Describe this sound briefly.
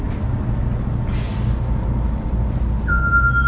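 Street traffic: a vehicle engine running steadily.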